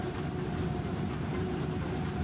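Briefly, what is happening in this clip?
Self-propelled forage harvester and tractor running steadily under load, the harvester chopping maize.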